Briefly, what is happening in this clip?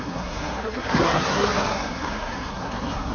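Small waves washing on a sandy shore, with wind on the microphone.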